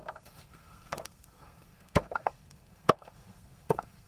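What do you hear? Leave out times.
Blade chopping into a wooden surface.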